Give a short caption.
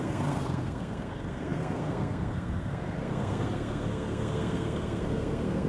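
Motorcycle engine running under way.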